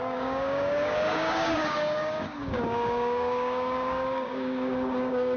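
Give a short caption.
Lamborghini Murciélago SV's V12 engine accelerating hard through the gears.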